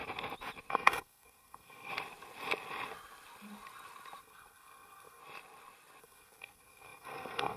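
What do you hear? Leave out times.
Fishing-gear handling noises while a small bream is played in on rod and reel.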